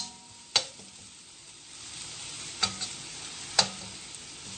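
Chili spice paste frying and sizzling in a stainless steel wok as a metal spoon stirs it, with four sharp clinks of the spoon against the wok. The sizzle grows a little louder about halfway through.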